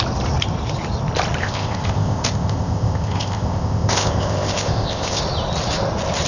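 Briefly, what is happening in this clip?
Footsteps through wet woodland undergrowth: irregular snaps and crunches.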